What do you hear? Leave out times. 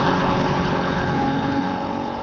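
Ducati 959 Panigale's Superquadro L-twin engine being revved.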